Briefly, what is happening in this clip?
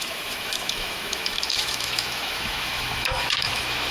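Handling noise from unhooking a white bass and working fishing tackle on an aluminium boat deck: scattered small clicks and knocks.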